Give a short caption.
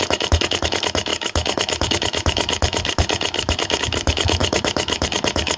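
Microcosm M25 sideshaft four-stroke model gas engine running with fast, even firing.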